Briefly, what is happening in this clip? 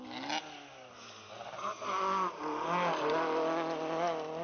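Dirt-trial competition car's engine revving hard under load, its pitch climbing and dropping again and again through gear changes and throttle lifts.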